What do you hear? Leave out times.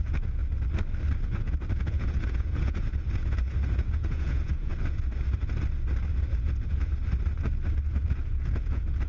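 Fire tanker truck driving at highway speed: a steady, loud low rumble of its diesel engine with road and wind noise on the outside-mounted camera's microphone.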